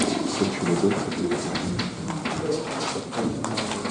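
Chalk writing on a blackboard: a quick run of short taps and scratching strokes.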